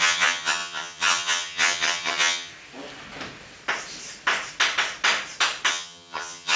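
Chalk writing on a blackboard: a quick run of sharp taps and scratches as each stroke of the characters goes down, with a pause of about a second and a half near the middle.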